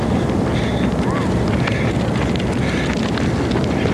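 Wind buffeting the microphone: a steady low rumble with no breaks.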